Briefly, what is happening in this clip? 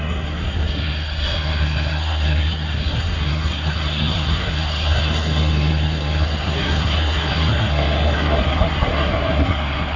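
Kubota L5018 tractor's diesel engine running steadily under load as it drives a rotary tiller through dry, hard soil.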